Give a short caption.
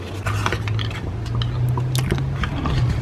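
A scored strip of paper being folded and bent by hand, crackling and crinkling in short irregular clicks.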